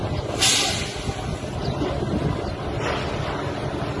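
Heavy construction machinery running with a steady low rumble. A short, loud burst of hiss comes just over half a second in, and a fainter one about three seconds in.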